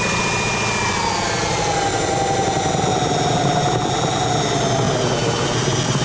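Cordless drill driving a 4 1/8 inch hole saw through the wall of a plastic drain basin, cutting the pipe inlet hole. The motor runs steadily throughout with a whine that slowly falls in pitch, mixed with the grinding of the saw teeth in the plastic.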